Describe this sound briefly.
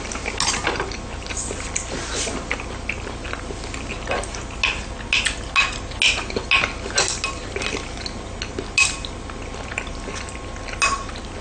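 Wooden spoon and chopsticks clicking and tapping on a plate while raw beef (yukhoe) is stirred and picked up.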